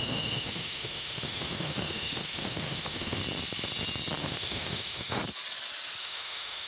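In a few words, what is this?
angle grinder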